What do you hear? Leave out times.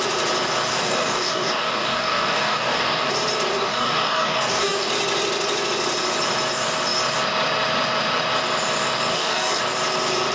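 A Colchester metal lathe turns brass with a homemade ball-turning cutter: a steady machine whine.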